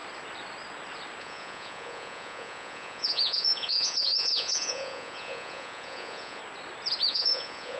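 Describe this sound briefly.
Dawn birdsong.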